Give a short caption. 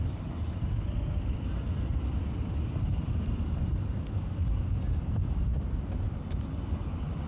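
Road traffic nearby: a steady low rumble of passing vehicles with a faint hiss above it.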